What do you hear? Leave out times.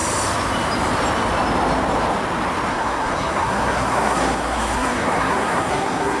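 Steady, loud machine noise that runs without pause, with no distinct strokes or changes in pitch.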